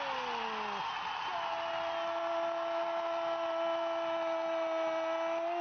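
Brazilian football commentator's drawn-out goal call: a falling shout for about a second, then one long note held steady for over four seconds, over crowd noise. It announces a goal just scored.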